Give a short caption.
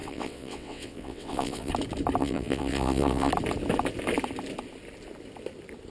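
Mountain bike rolling down a stony singletrack.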